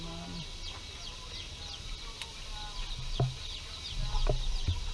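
A rooster's crow trails off and ends about half a second in, over rapid chirping of small birds. Then a metal ladle knocks and scrapes against a pan of meat as it is stirred, several sharp knocks over a low rumble.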